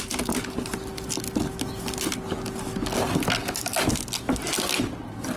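Shrink-wrapped skateboard decks being handled in a cardboard box: plastic wrap crinkling and rustling, with irregular scrapes of the decks against each other and the cardboard, and a sharper knock near the end.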